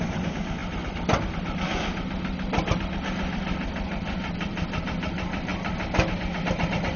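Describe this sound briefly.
Vintage tractor engines running with an even, rapid chugging as the tractors drive past.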